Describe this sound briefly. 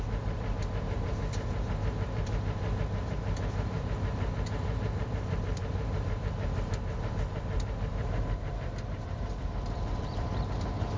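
EMD GP38-2 diesel-electric locomotive's 16-cylinder two-stroke diesel engine idling steadily.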